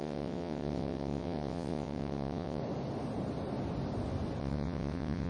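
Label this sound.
wind and surf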